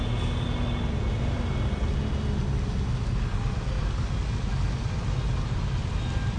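Steady traffic noise: a constant low road rumble with a hiss above it.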